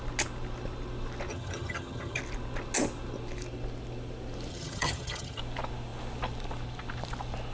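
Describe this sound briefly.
Close-miked eating of noodles: slurping and chewing, with several sharp wet clicks spread through it.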